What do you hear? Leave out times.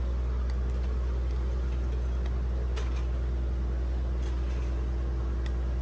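Boat engine running steadily, a deep, even drone with no change in speed.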